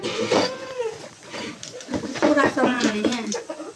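Children's voices: faint wordless vocalizing with a gliding pitch, in two stretches.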